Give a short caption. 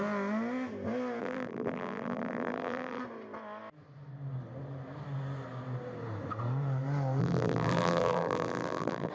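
Rally cars passing one at a time, about four in turn. Each is heard with its engine revs rising and falling through gear changes as it brakes and accelerates hard away. Among them are a BMW E30 and an air-cooled classic Porsche 911.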